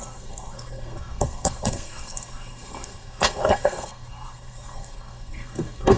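Small sharp clicks and taps of metal tools and parts against the open frame of a Marryat MR7 fly reel as a part is pressed into place, with a few clicks in quick succession early on and the loudest single clicks about three and a half and six seconds in.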